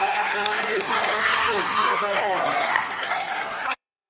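Many voices of players and spectators shouting and cheering over one another in a dense clamor, cut off abruptly just before the end.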